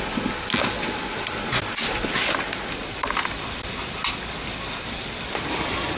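Scattered small clicks and soft rustles in a quiet room, with a sharp click about four seconds in.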